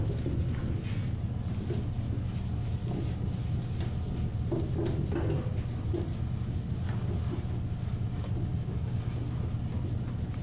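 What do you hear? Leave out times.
Steady low mechanical hum, with scattered short knocks and scrapes.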